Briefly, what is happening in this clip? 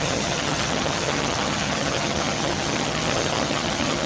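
Steady rush of a tall waterfall's water falling and splashing at the foot of a rock cliff.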